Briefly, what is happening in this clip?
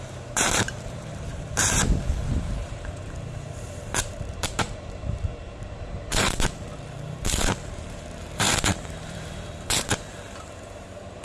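Stick (arc) welding with a 3.2 mm electrode on 1 mm sheet steel.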